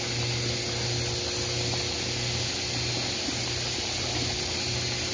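Steady, even background hiss with a low hum underneath; no distinct sound events.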